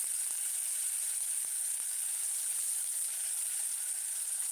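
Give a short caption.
Food frying and sizzling in a pan while it is stirred, with scattered clicks and knocks of the utensil against the pan.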